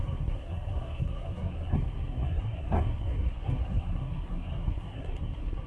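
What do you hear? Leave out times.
Passenger train carriage running along the track, heard from inside.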